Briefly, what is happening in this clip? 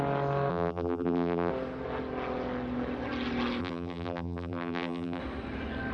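Zivko Edge 540 aerobatic plane's piston engine and propeller droning overhead.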